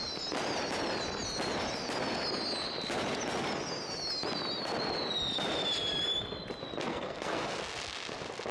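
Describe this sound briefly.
Many fireworks going off at once: a dense, continuous crackle of bangs and pops.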